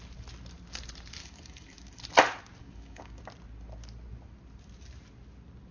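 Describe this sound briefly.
Clear plastic wrapping on a small handbag crinkling and rustling as the bag is turned over in the hands.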